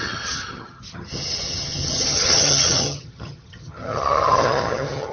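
Slow, heavy breathing with a snore-like rasp: three long breaths, the loudest in the middle.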